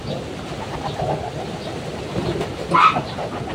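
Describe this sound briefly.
Pigeons cooing.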